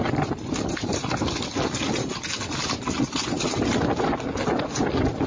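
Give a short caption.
Hooves of a herd of horses running over gravel, a dense, irregular clatter of many hoofbeats, with wind buffeting the microphone.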